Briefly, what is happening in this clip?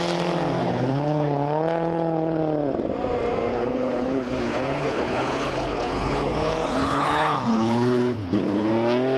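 Rally car engines on a snow-and-ice circuit, revved hard through the corners, the pitch climbing and dropping over and over with throttle lifts and gear changes as the cars pass.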